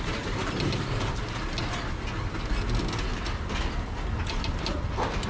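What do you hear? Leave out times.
Multi-car tour tram rolling along, heard from on board: a steady low rumble with occasional light clicks and rattles.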